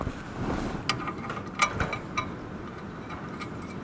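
A handful of light metallic clinks and taps, a little ringing, as the new clutch pressure plate is fitted and bolted to the flywheel.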